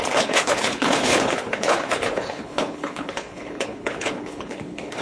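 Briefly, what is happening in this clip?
Plastic snack bag of Goldfish crackers crinkling as it is handled.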